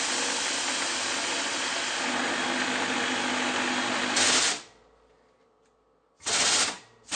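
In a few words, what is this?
metal cutting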